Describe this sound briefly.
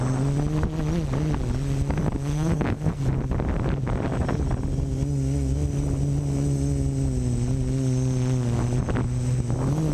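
Quadcopter's electric motors and propellers buzzing right beside the camera, the pitch wavering up and down as the throttle changes, with wind rushing over the microphone at times.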